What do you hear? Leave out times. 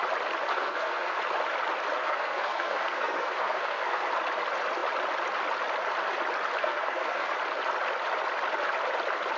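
Small rocky stream tumbling over stones and low cascades: a steady rush and splash of running water.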